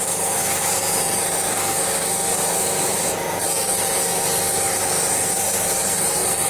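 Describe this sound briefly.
Gravity-feed spray gun hissing as it sprays black enamel paint.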